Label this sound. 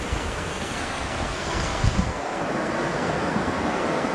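stream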